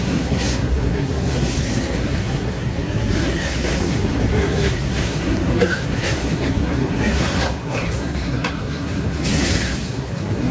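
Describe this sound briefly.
CSX coal cars rolling past close by: a steady low rumble of steel wheels on rail. Irregular clacks come over the rail joints, and a few brief wheel squeaks rise above the rumble.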